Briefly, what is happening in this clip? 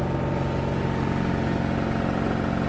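Porter Cable 220-volt stationary air compressor running steadily: its electric motor drives the belt-driven piston pump as it builds pressure in the vertical tank on a test run after being hardwired.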